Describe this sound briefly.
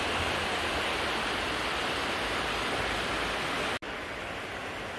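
Shallow mountain river rushing over a rocky, stony bed.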